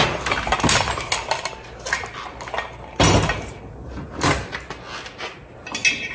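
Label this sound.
drill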